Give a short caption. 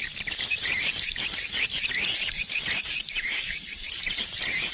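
Swallows twittering in a dense, rapid chatter of high calls.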